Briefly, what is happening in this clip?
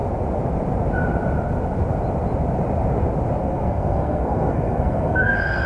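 The whistle of an approaching 060-DA (ST43) diesel-electric freight locomotive.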